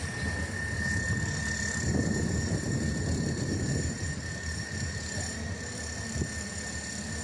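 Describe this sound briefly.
Train at a station.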